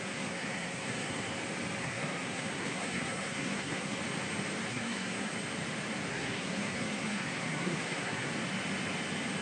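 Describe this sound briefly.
Single-engine floatplane's piston engine and propeller running steadily, heard from inside the cabin.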